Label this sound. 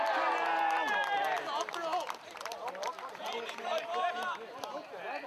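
people shouting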